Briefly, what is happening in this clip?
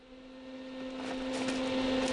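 Electric arc welding on a camper's steel tongue-jack mounting plate.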